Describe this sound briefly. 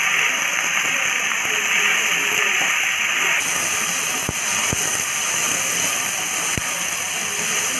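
Chopped onion, tomato and greens sizzling in hot oil in a nonstick kadai as they are stirred with a wooden spatula.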